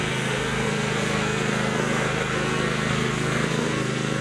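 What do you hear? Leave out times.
Riding lawn mower engine running steadily, close and loud.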